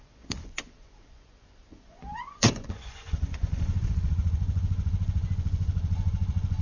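Two clicks, then an ATV's electric starter cranks briefly with a short rising whine and a sharp click, and the engine catches about three seconds in and settles into a steady, pulsing idle.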